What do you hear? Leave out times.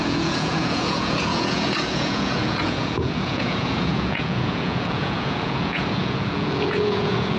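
Steady noise of road traffic passing, with scattered short clicks and taps.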